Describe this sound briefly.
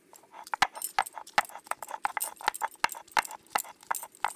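Soaked whole spices being pounded with a grinding stone.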